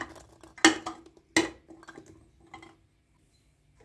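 Three sharp knocks of hard objects, each with a brief ring, followed by a little lighter clatter.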